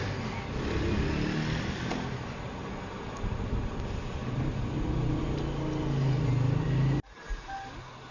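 A motor running, with a pitch that drifts up and down. It cuts off abruptly about six and a half seconds in, and a quieter hum follows.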